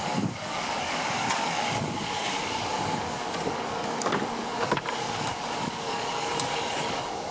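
Steady background hiss, with two sharp clicks about half a second apart near the middle and a lighter click later: a Dodge Durango's driver's door being unlatched and swung open.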